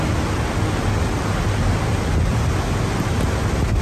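Heavy rain falling, a steady hiss.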